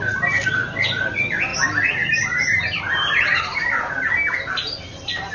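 White-rumped shama (murai batu) singing: a rapid, varied run of short whistled notes and quick pitch slides, one after another without a pause.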